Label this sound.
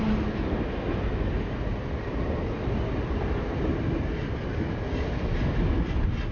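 train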